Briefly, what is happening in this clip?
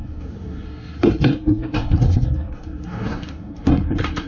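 Handling noise as a camera is picked up and repositioned in a kitchen: scattered knocks and clicks.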